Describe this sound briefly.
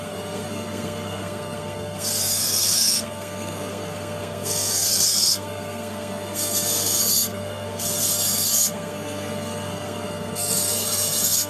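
Small electric motor spinning a lapidary wheel with a steady hum, while a quartz stone is touched to the wheel again and again.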